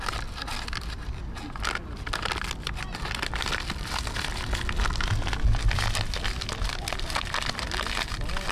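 Crinkling and rustling of a paper packet being handled, with a brief low rumble about five and a half seconds in.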